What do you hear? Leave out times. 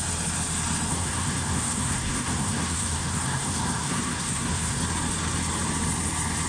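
Steady low hum of an old combine harvester's diesel engine running while its unloading auger empties threshed rice.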